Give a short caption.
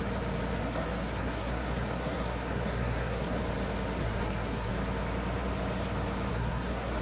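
Steady, loud drone of a tractor engine and a Claas Jaguar 940 self-propelled forage harvester working together while chopping standing maize for silage, heard from inside the tractor cab.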